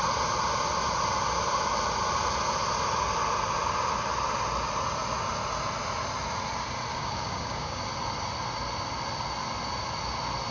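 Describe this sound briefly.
Steady hiss of hot gas blowing from the Finetech Fineplacer Core rework station's heating head while a BGA chip reflows.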